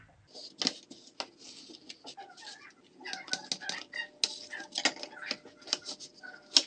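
Large kitchen knife cutting through soft chocolate sponge cake on a metal baking tray, its blade scraping and clicking against the tray, with a few sharper knocks as the cut layers are handled and stacked.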